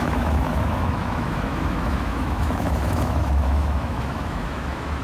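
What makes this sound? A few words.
car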